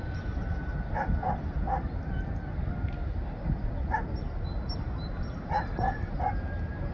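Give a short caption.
Distant hunting hound (barak) barking in short irregular groups, about eight barks, while giving tongue on a hare's trail.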